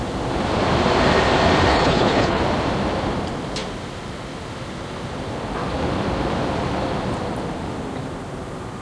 Storm Caught in Lift Shaft
This is a field recording of a storm howling inside the lift shaft of a five storey building.